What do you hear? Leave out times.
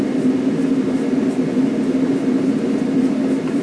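Flat oil-paint brush stroking and dabbing on a linen panel.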